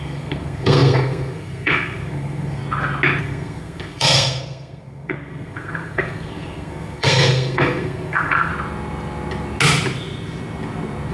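Cleaver knocking on a thick wooden chopping board while mincing garlic and lemongrass: about ten sharp chops at uneven intervals, some louder than others.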